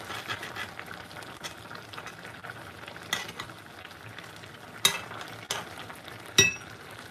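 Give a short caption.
A metal spoon stirring in an aluminium pot of simmering brown stew, over a steady sizzle from the sauce.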